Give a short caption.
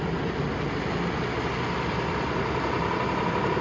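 Heavy diesel truck engines running steadily, with a low engine hum throughout.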